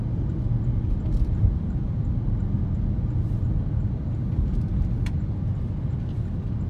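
Steady low rumble of a car driving on a city street, tyre and engine noise heard from inside the cabin, with two faint clicks.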